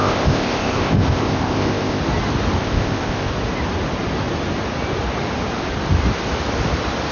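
Surf washing steadily onto a sandy beach, with wind buffeting the microphone now and then, most strongly about five and a half seconds in.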